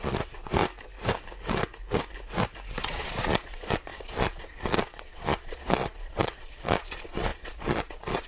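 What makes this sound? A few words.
ice chewing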